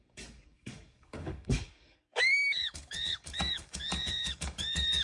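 Brooms swishing and whacking in a handful of separate hits. About two seconds in, a loud, high-pitched squealing starts, in repeated drawn-out notes over rapid knocking.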